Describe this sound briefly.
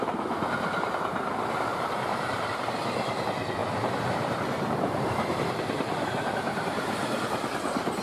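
DB Class 265 diesel-electric freight locomotive approaching, its engine note growing steadily louder.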